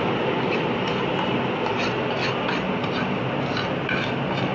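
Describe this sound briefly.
Steel spoon scraping and tapping against a ceramic plate as dry spice powder is knocked off it, giving scattered sharp clinks.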